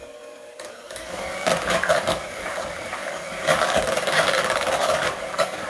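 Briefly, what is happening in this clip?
Electric hand mixer running, its beaters churning through a thick pudding mixture in a bowl.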